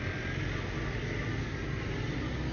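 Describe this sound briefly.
Steady low engine hum of a motor vehicle running nearby, unbroken throughout, with an even hiss above it.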